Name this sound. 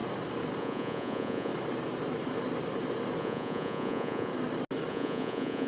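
blender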